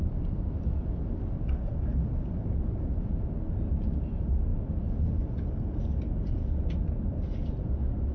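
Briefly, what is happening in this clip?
Steady low rumble of engine and airflow noise inside the cabin of an Airbus A350-900 airliner on approach, with a few faint ticks and rattles.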